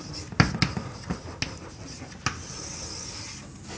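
Chalk writing on a blackboard: a few sharp taps of the chalk as letters are written, then a longer steady stroke of about a second near the end as a line is drawn.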